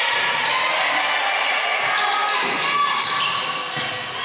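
Gymnasium noise during a volleyball match: many voices chattering in an echoing hall, with a sharp knock about three seconds in.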